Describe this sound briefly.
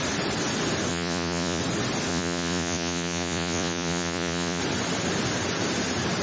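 Waterfall plunging into a rock pool: a loud, steady rush of falling water.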